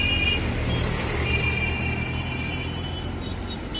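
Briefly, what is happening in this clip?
Road traffic with a loaded dump truck passing close.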